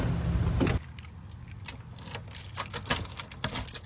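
A key ring jingling and keys clicking in the lock of a front door with a deadbolt as it is unlocked, in a quick irregular run of metallic clinks. Before that, a low rumble stops abruptly about a second in.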